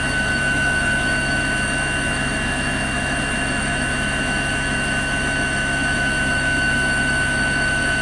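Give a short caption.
Steady mechanical drone with a constant high whine and a fast low flutter underneath, heard from aboard a helicopter in flight.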